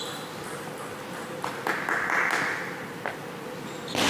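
Table tennis ball bouncing, a few light clicks about two seconds in and another a second later, then one loud short thump near the end.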